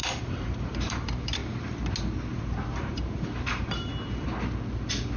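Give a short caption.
Scattered light metallic clicks and ticks of a thin open-end wrench working the pushrod adjuster and lock nut on a Harley-Davidson Shovelhead engine, over a low steady hum.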